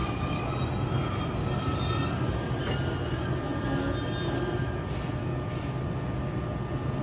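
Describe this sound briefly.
NJ Transit Arrow III electric multiple-unit train slowing along the platform.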